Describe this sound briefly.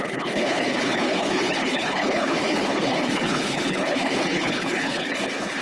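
V set double-deck electric intercity train running past at close range, with the steady rumble of wheels on the rails, light clicking and traction motor noise.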